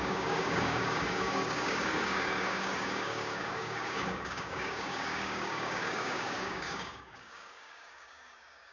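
An electric motor runs steadily, then cuts off about six and a half seconds in and winds down, fading out over the next few seconds.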